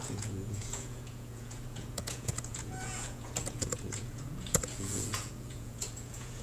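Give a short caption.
Irregular clicks and taps of a computer keyboard and mouse, a few at a time with gaps between, over a steady low hum.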